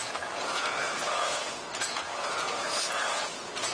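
Heidelberg Windmill platen letterpress running in production, a continuous repeating mechanical clatter. A sharp clack comes about every two seconds as the press cycles, its gripper arms feeding sheets to be printed.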